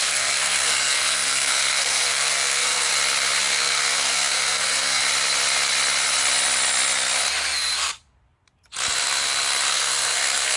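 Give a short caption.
Worcraft CRH-S20LiT 20V cordless rotary hammer drilling into a concrete slab.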